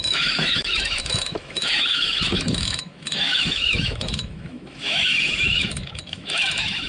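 Spinning reel being cranked in short bursts of about a second each with brief pauses, about four times: a whirring of the reel's gears and rotor as the lure is retrieved. Low wind rumble underneath.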